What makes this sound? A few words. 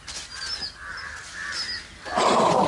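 lion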